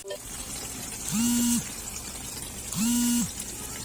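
A person's voice humming two short, level 'mm' notes, each about half a second long and about a second and a half apart.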